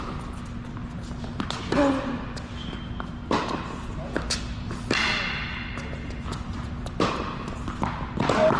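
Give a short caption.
A tennis rally on an indoor hard court.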